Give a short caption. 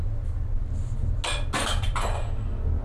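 Glass clinking and knocking as a glass soju bottle and a small shot glass are handled and set down.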